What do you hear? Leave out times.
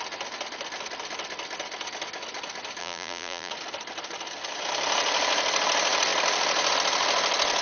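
Toyota 5001 electric sewing machine starting up and stitching through four layers of denim, a fast even clatter of the needle mechanism.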